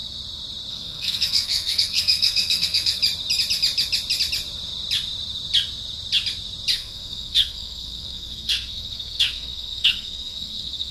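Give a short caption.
Steady high-pitched drone of insects.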